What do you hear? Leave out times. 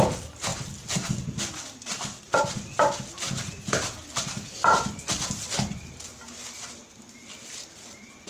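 Plastic-wrapped wooden pestle pounding boiled cassava and taro in a plastic-lined bucket, mashing them smooth into getuk.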